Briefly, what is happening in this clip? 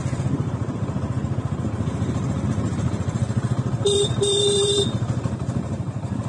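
A motorcycle on the move.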